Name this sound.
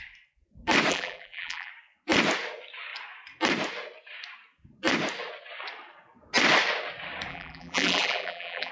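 pistol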